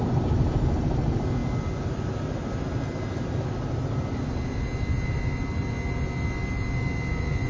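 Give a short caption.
Helicopter running close by.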